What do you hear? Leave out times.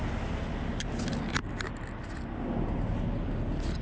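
Steady low rumble of an idling diesel truck engine, with a few sharp clicks and knocks from things being handled.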